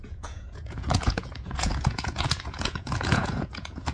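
Crisp crackling and rustling of keropok crackers being handled and picked out of their pack, a dense run of sharp clicks from about a second in.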